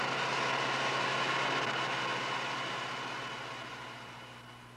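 A steady rushing, engine-like noise with a low hum, fading slowly over the second half.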